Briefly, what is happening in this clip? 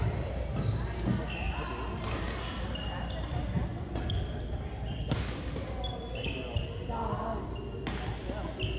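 Badminton rallies in a large, echoing gym hall: repeated sharp pops of rackets hitting the shuttlecock, and short squeaks of sneakers on the hardwood floor, over a steady murmur of voices from the other courts.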